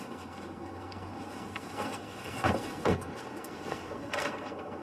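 Hard plastic interior trim knocking and rubbing as a car's parcel shelf is lifted out, with two sharp knocks close together near the middle and a softer knock about a second later.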